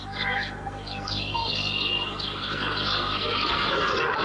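Birds chirping, with a noise that grows louder toward the end.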